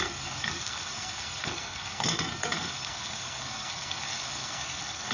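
A spoon stirring sautéed saluyot (jute leaves), tuna and onion in a wok, with several sharp clinks and scrapes against the pan, the loudest a little over two seconds in. A steady sizzle of frying runs underneath.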